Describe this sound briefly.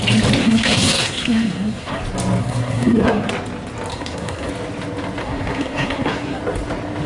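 Kitchen tap running into a stainless steel sink, with splashing as hands and a cloth are rinsed under the stream.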